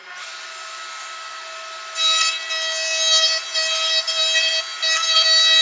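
Freud router in a router table running at speed with a steady whine. From about one and a half seconds in, it grows louder and rougher as the 3/4-inch round-over bit cuts a wooden strip down into a round dowel.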